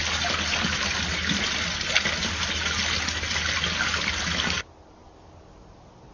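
Water splashing steadily from a small garden fountain, over a steady low hum. It cuts off abruptly about four and a half seconds in, leaving only a faint hiss.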